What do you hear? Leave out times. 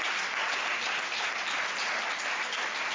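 Audience applauding, a dense, steady wash of clapping.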